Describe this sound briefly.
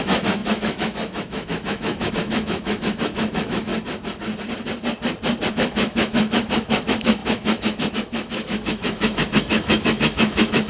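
Schynige Platte Bahn rack-railway steam locomotive starting off and working up the line.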